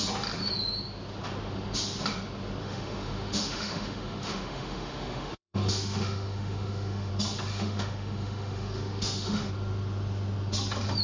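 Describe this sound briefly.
Pneumatic form-fill-seal pouch packing machine running.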